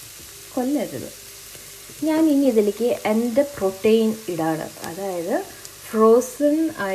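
Onions and masala frying in an enamelled cast-iron pot, sizzling, while a wooden spoon stirs and scrapes across the pot's base in repeated short squeaky strokes, busier in the second half.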